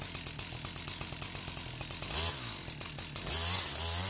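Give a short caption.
Husqvarna 372XP two-stroke chainsaw running hard while cutting down through a conifer stump close to the ground.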